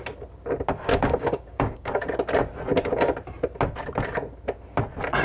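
Wrenches working on the faucet's compression fitting under a sink: a run of irregular clicks, knocks and scrapes as the nut is tightened snug.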